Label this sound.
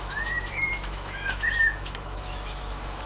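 knocks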